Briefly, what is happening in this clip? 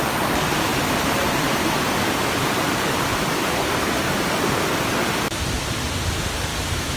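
Waterfall rushing as a steady hiss.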